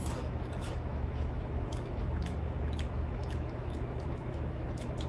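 A person chewing wavy-cut potato chips: irregular crisp crunches scattered through the chewing, over a steady low hum.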